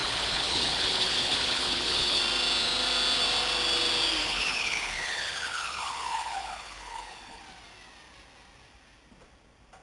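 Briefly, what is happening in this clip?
Belt CP flybarless electric RC helicopter's motor, belt drive and rotors running with a steady high whine.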